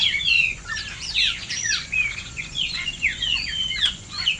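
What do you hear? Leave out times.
Dense chorus of many birds calling at once: a continuous tangle of short, overlapping chirps and quick sweeping notes.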